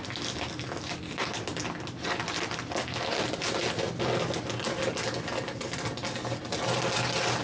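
Crinkly gift wrapping crackling and rustling in rapid, irregular clicks as a small present is unwrapped by hand; it stops about a second before the end.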